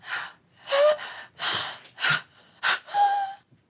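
A person breathing heavily in gasps: about six ragged breaths, some with brief voiced catches, the loudest about half a second in.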